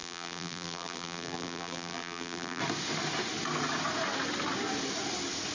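Large pot boiling hard over a wood fire, stirred with a long metal ladle: a steady hiss and bubbling, with one sharp click about three and a half seconds in.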